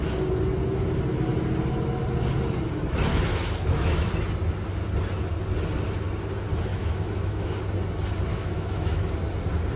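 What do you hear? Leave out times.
Inside a 2016 NovaBus LFS CNG bus with a Cummins ISL-G 8.9 L six-cylinder engine: steady drivetrain rumble.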